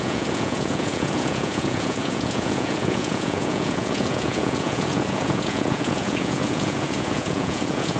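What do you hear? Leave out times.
Heavy rain falling steadily on leafy garden plants, grass and stone pavers, with streams of runoff splashing down among them.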